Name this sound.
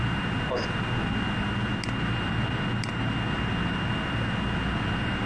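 computer mouse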